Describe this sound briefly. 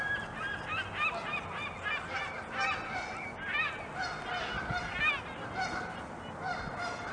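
A chorus of short animal calls, many overlapping and repeated throughout, over a steady background hiss.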